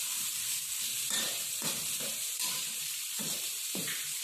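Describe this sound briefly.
Pork sizzling in hot oil with garlic and chilli in a metal wok, stirred with a metal spatula.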